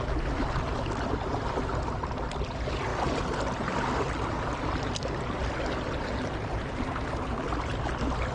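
Steady rushing and rippling of a shallow river's current flowing past a canoe.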